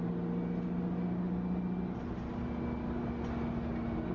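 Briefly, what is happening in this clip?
Detroit Diesel 6V92TA two-stroke V6 turbo diesel of a 1990 Orion I bus running as the bus drives, heard from inside the cabin at the rear. The engine note holds steady for stretches and steps up and down in pitch several times.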